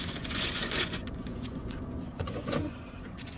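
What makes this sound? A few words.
plastic bag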